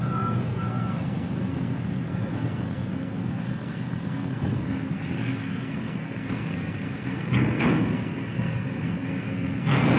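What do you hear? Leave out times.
Steady machinery drone of cargo-port equipment (container crane and ship machinery).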